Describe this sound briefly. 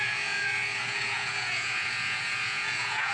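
Electric pet grooming clippers buzzing steadily as they trim a dog's coat.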